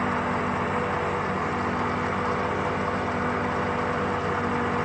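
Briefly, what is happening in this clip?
Motorboat engine running steadily at cruising speed, with the rush of the churning wake behind the stern.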